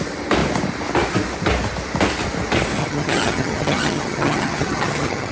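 Footsteps going down wooden stairs: a steady run of thuds, about two a second.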